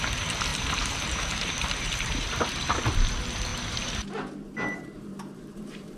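Red snapper nuggets deep-frying in vegetable oil at about 350°F in a cast iron skillet over a gas burner: a steady, dense sizzle. It cuts off abruptly about three and a half seconds in, leaving a quieter low hum with a single click.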